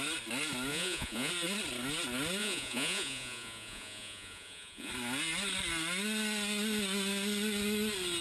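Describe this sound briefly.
2013 KTM 150 XC's single-cylinder two-stroke engine being ridden hard: quick revs up and down on and off the throttle.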